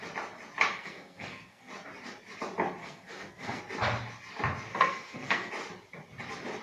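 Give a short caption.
Irregular knocks and clatter of plastic containers being handled: a cup against a large plastic water bottle.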